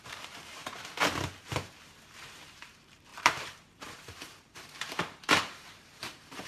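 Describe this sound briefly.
Plastic bubble wrap being pulled, crumpled and rustled by hand, with irregular sharp crackles and a few dull knocks as a heavy wrapped computer chassis is handled in a cardboard box.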